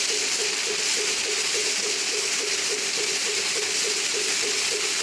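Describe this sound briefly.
Small waterfall pouring over rocks and splashing into a shallow stony pool.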